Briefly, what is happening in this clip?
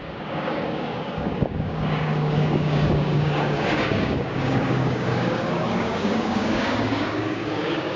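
Low-flying crop-duster plane's engine and propeller passing overhead.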